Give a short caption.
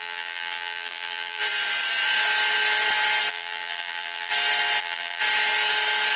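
Rikon benchtop disc sander running steadily, with a cast resin pen blank in a truing jig pressed against the spinning sanding disc to square its ends.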